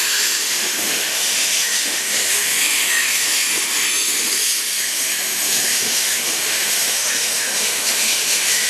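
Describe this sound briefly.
Freight train cars rolling past: a steady rumble of steel wheels on rail, with thin high-pitched wheel squeal and occasional knocks.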